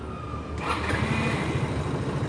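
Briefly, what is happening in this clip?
Mahindra Duro scooter engine being started on the self-starter with a newly fitted one-way starter clutch. It runs steadily.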